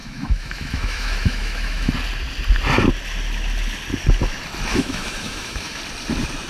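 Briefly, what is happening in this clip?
Water rushing and splashing along a moving sailboat's hull.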